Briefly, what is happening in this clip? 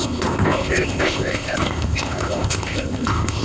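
Pickleball paddles hitting a hard plastic ball in rallies: sharp pocks at irregular intervals, with faint voices behind them.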